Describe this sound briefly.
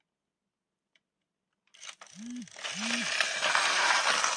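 Plarail EF66 toy locomotive's battery motor running, a steady whirring rattle of its gears and wheels on the plastic track.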